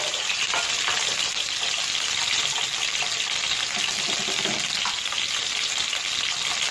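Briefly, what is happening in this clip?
Whole parrotfish frying in hot cooking oil in a nonstick pan.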